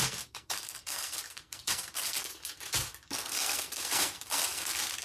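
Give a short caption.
Plastic LEGO pieces clicking and clattering as they are handled and pressed together, with stretches of rustling and crinkling.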